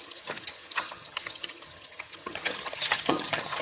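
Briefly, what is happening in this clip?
Whole fish frying in hot oil in a wok, sizzling with a steady hiss and frequent sharp crackles and pops, with a spatula stirring and turning it now and then.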